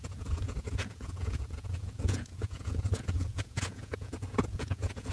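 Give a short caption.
Fountain pen with a #6 Jowo medium nib writing on notebook paper: many soft, irregular scratches as the nib forms the strokes of the letters.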